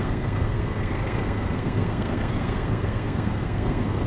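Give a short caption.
Boat engines running in a steady low drone at close range, with a faint high whine over it.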